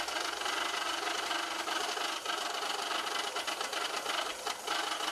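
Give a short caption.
Benchtop electric grinding mill running steadily with a gritty, rasping noise as it grinds graphite ore.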